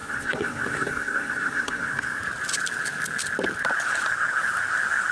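Scattered sharp clicks and taps of a knife cutting onion and tomato on a plastic plate and of gear being handled, over a steady high-pitched drone.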